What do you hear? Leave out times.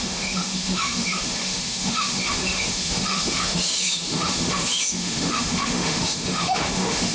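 Small steam saddle tank locomotive moving slowly past at close range.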